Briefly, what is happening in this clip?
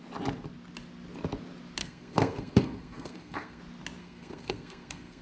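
Irregular clicks, taps and a few heavier thumps as hands press and work a deflated fat-bike tire around its rim.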